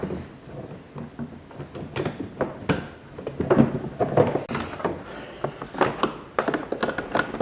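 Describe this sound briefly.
Irregular clicks, taps and rustling as a 2004 Chrysler Sebring's plastic door trim panel is handled and its wiring harness connectors are pushed back in.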